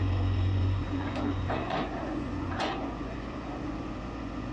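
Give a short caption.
Case 851EX backhoe loader's diesel engine running steadily.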